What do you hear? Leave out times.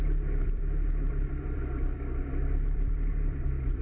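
Honda PCX 125 scooter's single-cylinder four-stroke engine running under way, its pitch falling and rising several times as the throttle is eased and opened through the bends. Heavy low wind rumble on the microphone runs under it.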